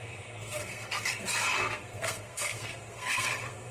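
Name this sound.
ladle and pan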